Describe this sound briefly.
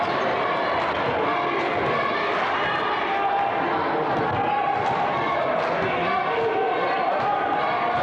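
A basketball bouncing on a hardwood gym floor during play, over the steady chatter of a crowd of spectators.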